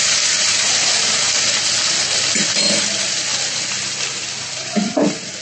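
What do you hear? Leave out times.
Half-boiled rice sizzling in hot oil in a steel kadai as it is turned with a spatula, with the spatula knocking against the pan a few times.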